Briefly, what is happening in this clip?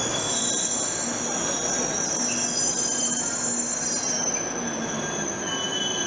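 London Underground tube trains running along platforms: a continuous rumble of steel wheels on rail with a steady hum.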